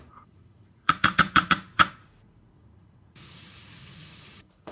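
Cooking at a gas stove: a quick run of about seven sharp clicks, then a steady spraying hiss lasting just over a second that starts and stops abruptly, with one more click near the end.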